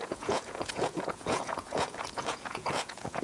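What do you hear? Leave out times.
Close-miked chewing of japchae noodles.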